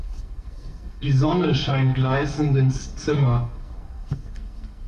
kinovorführung an der Kunsthochschule für Medien (KHM) originalton- ausschnitt
soundmap nrw: social ambiences/ listen to the people - in & outdoor nearfield recordings
filzengraben, khm, cinema, 17 July